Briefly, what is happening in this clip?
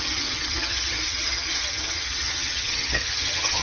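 Pieces of hare meat sizzling as they fry in hot fat in a frying pan, with a fork scraping the pan as it turns them.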